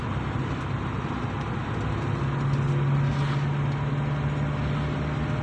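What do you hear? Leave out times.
Mitsubishi Kuda's 2.5-litre four-cylinder diesel engine pulling the van in the high gears, heard from inside the cabin with road noise.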